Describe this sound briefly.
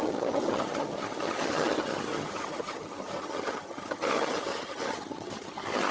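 Wind buffeting the microphone and the rasp of edges sliding over packed snow during a fast downhill ski run.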